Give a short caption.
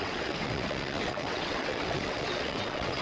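Shallow river riffle flowing over stones in a steady rush close to the microphone.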